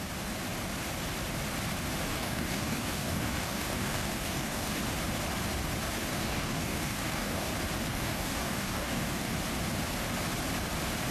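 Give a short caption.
Glacier-fed Saskatchewan River cataract.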